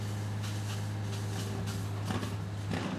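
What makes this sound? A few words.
fire engine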